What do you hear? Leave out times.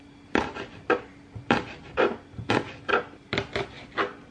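Kitchen knife slicing shallots on a plastic cutting board.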